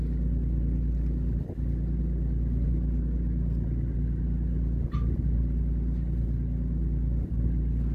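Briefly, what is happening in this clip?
Riverboat's diesel engine running under way, a steady low drone of several held tones with some wind and water noise.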